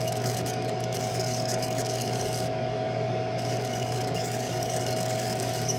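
Laser engraver running while it marks a metal belt clip: a steady machine hum with a high, steady whine and a hiss. The hiss drops out for about a second about two and a half seconds in.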